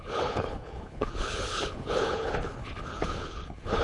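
A hiker breathing hard while climbing a steep uphill grade: heavy breaths in and out, about one a second. He is out of breath from the climb.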